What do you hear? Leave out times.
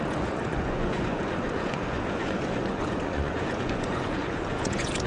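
Wind on the microphone and choppy water lapping: a steady rushing noise.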